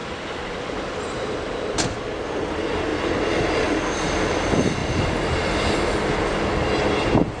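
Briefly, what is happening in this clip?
Road vehicle engines running as a steady rumble.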